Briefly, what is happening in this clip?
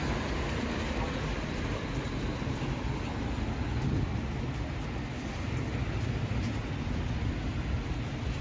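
Road traffic and city street noise.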